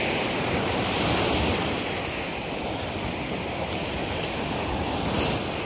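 Lake waves washing against the shore, with wind buffeting the microphone. A short sharp tap about five seconds in.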